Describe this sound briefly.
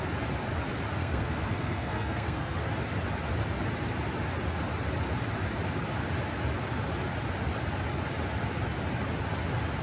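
Water sloshing around legs as someone wades through a shallow, calm river, with a few irregular splashing steps.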